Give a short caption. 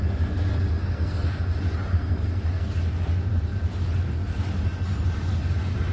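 Diesel freight train at a grade crossing.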